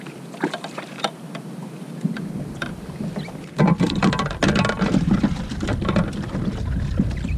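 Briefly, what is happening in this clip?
Wind rumbling on the microphone and water against the kayak, with scattered knocks and rattles as fishing gear is handled and small bait fish are brought aboard.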